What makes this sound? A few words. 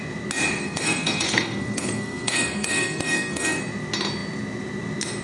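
anvil hammering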